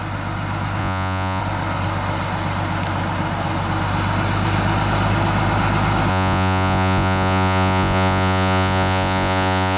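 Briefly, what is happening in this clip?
Planet narrow-gauge diesel locomotive running, its engine drone growing louder.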